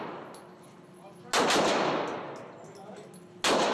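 Gunshots echoing in an indoor shooting range: two sharp shots about two seconds apart, each ringing off in a long echo, with the tail of an earlier shot fading away at the start.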